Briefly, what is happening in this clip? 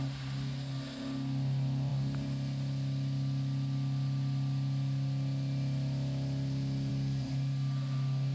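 3/4-inch Kennametal HARVI I TE end mill in a CNC machining centre cutting 316 stainless steel on a dynamic toolpath: a steady, pitched machining hum.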